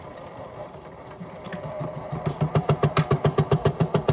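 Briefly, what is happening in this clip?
Toy front-loading washing machine made up as a Miele, its small motor turning the drum with a plush turtle toy inside.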